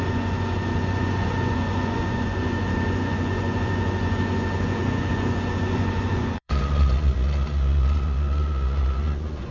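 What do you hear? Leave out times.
Mercedes-Benz MB-trac 1300's six-cylinder turbo diesel running under way, heard from inside the cab, with a steady high whine over the engine drone.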